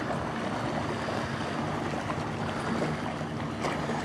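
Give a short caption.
Open-water boat ambience: steady wind and water against the hull, under a low steady hum, with a few light clicks.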